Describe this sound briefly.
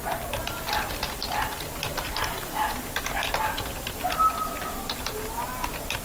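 Typing on a computer keyboard: faint, quick, irregular key clicks as words are typed out.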